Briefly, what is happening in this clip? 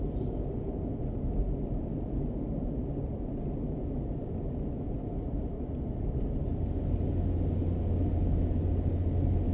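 Steady rumble of a car's tyres and engine heard from inside the cabin while driving.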